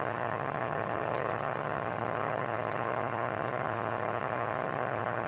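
Concrete pump at work on a building site, a steady, unchanging engine drone with a constant low hum.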